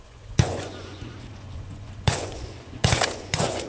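Four shotgun shots during goose shooting: one about half a second in, then three more in the last two seconds, each with a short echoing tail.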